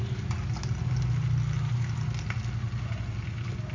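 Turon, banana-and-coconut spring rolls, frying in hot oil: a faint, even sizzle with a few light clicks, under a steady low hum.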